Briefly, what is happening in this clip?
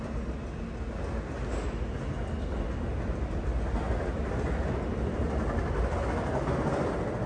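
New York City subway train running through the station.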